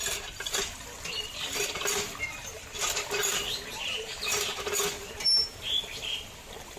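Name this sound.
pan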